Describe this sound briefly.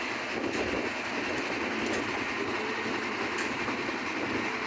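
Construction machinery at a concrete roof-slab pour running steadily, a loud continuous mechanical hum and clatter.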